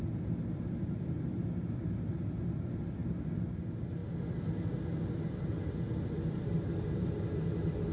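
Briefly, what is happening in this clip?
Steady in-cabin noise of a Boeing 777-200ER in flight: a constant low rush of airflow and engine drone from its GE90 turbofans, heard from a window seat by the engine during the approach.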